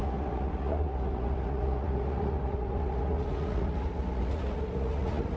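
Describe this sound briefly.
Cabin sound of a Caio Mondego II articulated bus on a Scania K320 UA chassis under way: a steady low rumble of drivetrain and road, with a whine that rises slightly in pitch, holds.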